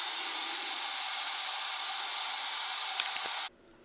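Steady hiss from a scratch-built 0-8-4 live-steam locomotive being fired by a ceramic gas burner, with a faint tick a little over three seconds in. The hiss cuts off suddenly near the end, leaving near silence. The burner is not putting enough heat into the boiler to hold 20 psi.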